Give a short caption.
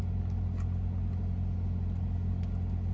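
Steady low drone of an idling engine, heard inside a truck's sleeper cab, with a couple of faint clicks over it.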